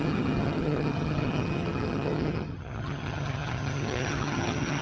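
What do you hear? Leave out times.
Gloster Meteor's twin turbojets whining steadily as it taxis.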